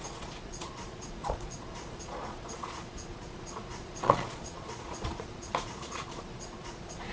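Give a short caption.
Scattered light clicks, taps and scraping of hand-tool work on a foam RC model plane wing.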